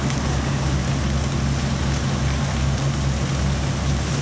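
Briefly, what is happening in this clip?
House fire burning.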